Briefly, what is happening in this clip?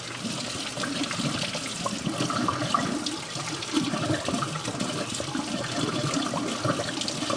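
Sink faucet running, water pouring and splashing over hands and a squirrel hide being rinsed.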